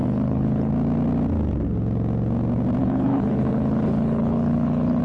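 Triumph Scrambler 1200 XC's 1200 cc parallel-twin engine heard from the rider's seat, accelerating under load. The revs drop briefly about a second in, like a gear change, then climb steadily through the second half.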